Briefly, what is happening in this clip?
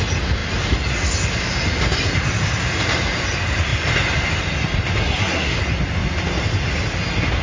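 Norfolk Southern double-stack intermodal freight cars rolling past on the rails: a steady low rumble with scattered sharp clicks.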